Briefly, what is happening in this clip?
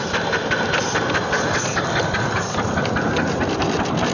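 7¼-inch gauge live-steam model of a GWR King class 4-6-0 locomotive running, with fast, even exhaust beats, hiss and wheel clatter that grow steadily louder.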